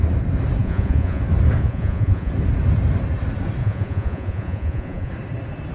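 Loaded autorack freight cars rolling past on the rails: a steady low rumble of steel wheels on track that eases slightly about five seconds in, then builds again near the end.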